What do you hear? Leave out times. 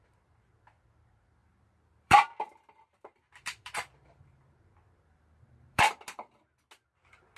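Toy pistol firing plastic bullets.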